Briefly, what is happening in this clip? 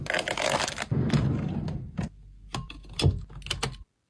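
Small desk objects being handled and set down, with scattered light clicks and knocks.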